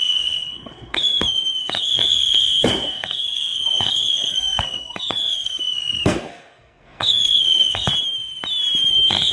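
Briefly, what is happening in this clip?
Fireworks going off in a rapid string of whistling shots: overlapping shrill whistles, each dipping slightly in pitch, mixed with sharp pops and bangs from the bursts.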